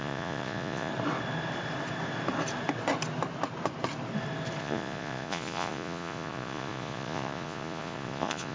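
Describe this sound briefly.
Hot oil sizzling steadily in a deep fryer as fish paste is slid into it off a long metal knife.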